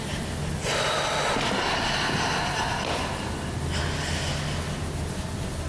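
A woman breathing audibly while shaking out her leg: one long breath lasting about three seconds, a second one starting near the end, and a few faint taps.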